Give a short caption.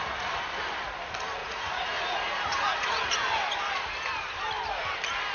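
A basketball being dribbled on a hardwood court, heard as a few scattered taps, under the steady hum of a large arena crowd.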